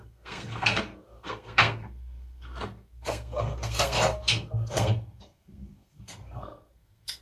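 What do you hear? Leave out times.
Household objects being handled and put away.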